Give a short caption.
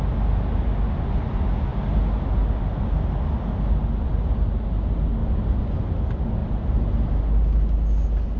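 Cab noise of a Scania truck at road speed: a steady low engine drone with tyre and road noise.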